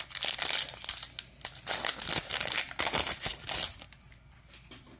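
Foil wrapper of a Panini Select football card pack crinkling and tearing as the pack is opened, a dense crackle that dies away about four seconds in.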